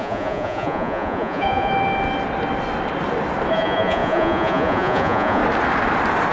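Busy railway station noise around a Yamanote Line commuter train at the platform, giving way to louder city street noise towards the end. Two steady tones, each a little over a second long, sound about two and four seconds in, the second one lower.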